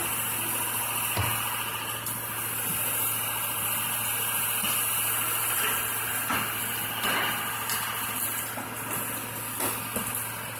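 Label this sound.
truck engine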